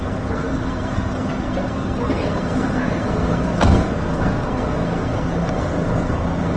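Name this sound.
knock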